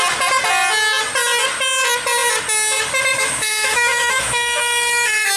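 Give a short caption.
Basuri telolet horn playing a long multi-note tune: a run of loud horn tones stepping up and down in pitch.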